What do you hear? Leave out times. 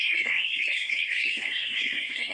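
A large flock of young goslings, about 18 days old, peeping continuously in a dense, high-pitched chorus. Scattered faint knocks sound under it.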